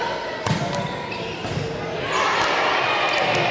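A volleyball rally in a gymnasium: a volleyball struck with a sharp smack about half a second in, then players and spectators shouting and cheering, louder from about two seconds in, with a few short clicks of shoe squeaks or ball contacts near the end.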